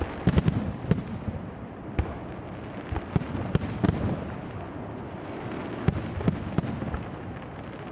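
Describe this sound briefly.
Aerial firework shells bursting in a continuous barrage.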